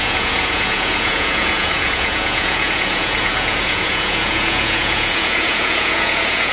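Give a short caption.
Band sawmill running, its blade cutting lengthwise through a large mahogany log with a steady, noisy whine.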